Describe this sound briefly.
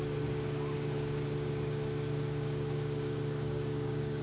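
Speedboat engine running steadily at speed, a constant drone, with the rush of water spraying along the hull.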